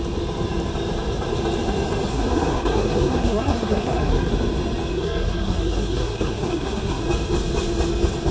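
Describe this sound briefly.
Freight train of tank cars rolling past over a grade crossing, wheels clicking and rumbling on the rails.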